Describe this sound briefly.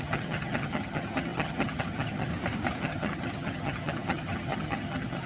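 Combine harvester running while its unloading auger pours winter barley into a trailer: a steady, dense mechanical noise with a fast rattle.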